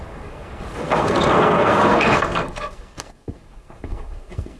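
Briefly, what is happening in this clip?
Handling noises in a straw-bedded wooden sheep pen.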